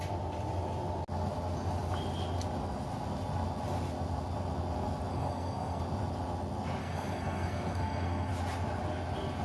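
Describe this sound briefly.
A loud, steady, machine-like rumble with a constant low hum.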